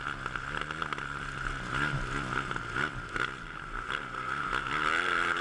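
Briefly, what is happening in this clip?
A grass kart's Honda CRF450 single-cylinder four-stroke motocross engine at racing speed, heard from the driver's seat. It revs up and drops back again and again through the laps.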